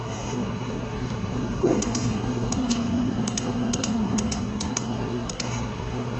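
Computer mouse clicks, mostly in quick press-and-release pairs, about a dozen over a few seconds, with a soft thump about one and a half seconds in and a faint steady hum underneath.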